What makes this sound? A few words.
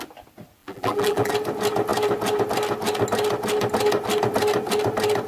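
sewing machine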